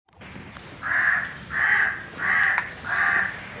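A bird calling four times in an even series, each harsh call about half a second long, with a short gap between calls.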